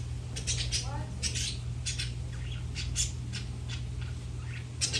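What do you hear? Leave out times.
Conure squawking: a string of short, sharp, shrill calls in irregular clusters.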